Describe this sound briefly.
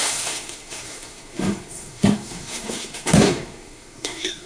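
Kitchen clatter of cookware and utensils.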